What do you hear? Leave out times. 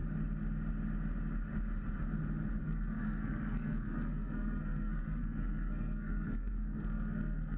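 Ford Mustang cruising at highway speed, heard from inside the cabin: a steady engine drone over road rumble.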